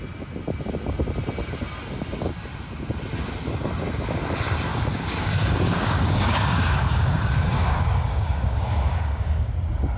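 Boeing 737 jet engines at takeoff power during the takeoff roll: a low rumble with a rushing hiss that grows louder about halfway through as the airliner passes.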